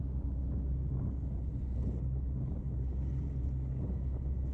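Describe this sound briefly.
Motorboat engine running steadily at cruising speed, a constant low drone, mixed with wind buffeting the microphone and the hull rushing through the water.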